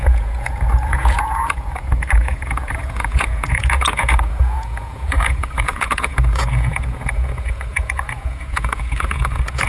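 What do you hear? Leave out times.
Muffled water noise heard through a submerged camera housing as it is lowered into the sea.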